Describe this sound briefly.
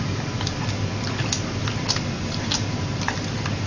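Bull terrier licking and smacking its mouth on a sticky mouthful of peanut butter: irregular wet clicks and smacks over steady background noise.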